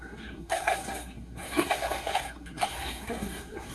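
A person drinking from a bottle, with groups of short gulps and swallowing clicks, the loudest about two seconds in.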